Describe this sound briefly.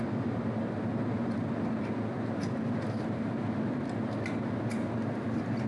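Steady background hum with a few faint metallic clicks from an ISSC M22 .22 LR pistol being handled while a stoppage is cleared.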